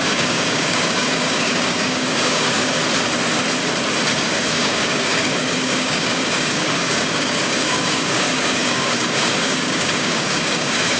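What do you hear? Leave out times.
A hay bale elevator's slatted chain conveyor runs with a steady mechanical clatter, with a few light clicks.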